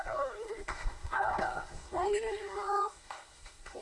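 Children's voices talking, the words indistinct, with two sharp clicks about one and one and a half seconds in.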